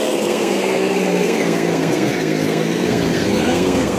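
A vehicle engine running steadily, its pitch wavering slightly a couple of times.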